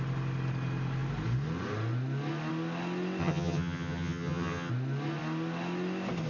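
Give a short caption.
Turbocharged Toyota MR2 AW11 engine under hard acceleration, heard from inside the cabin.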